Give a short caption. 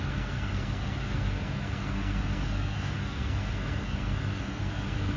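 Steady low rumbling hum with a few fixed low tones over a faint hiss; it holds even throughout, with no sudden events.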